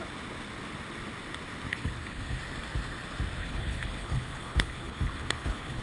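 Steady rush of fast, muddy floodwater, with scattered knocks and low thumps from about one and a half seconds in, the sharpest near the end.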